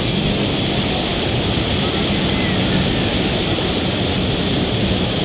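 Ocean surf breaking and washing up on a sandy beach: a steady, even rushing noise.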